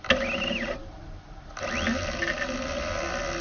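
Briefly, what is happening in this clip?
Stepper motor of a SainSmart 4040 Pro CNC router jogging the Z axis under hand-wheel (MPG) control.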